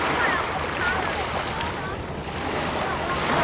中澳沙灘, Hsiao Liouciou Island - Small beach
Small beach, The sound of waves and tides, Yacht whistle sound
Zoom H2n MS +XY